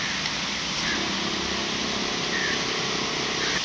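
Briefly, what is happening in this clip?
Steady hum of traffic on the road bridge overhead.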